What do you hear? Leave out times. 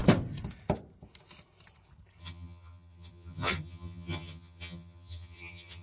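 Handling noise.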